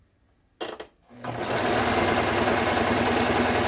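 Singer 8280 household sewing machine being test-sewn after repair: a couple of clicks about a second in as the pattern dial is set, then the machine starts about one and a half seconds in and runs steadily, stitching through fabric.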